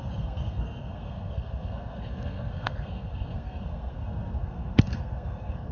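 Low, steady rumble of wind on the microphone, with a faint click near three seconds in, a sharp knock about five seconds in, and a smaller one a second later.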